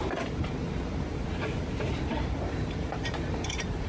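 A few light clicks and knocks of hands working on metal parts under the car's engine, the clearest about half a second in, over a low steady background hum.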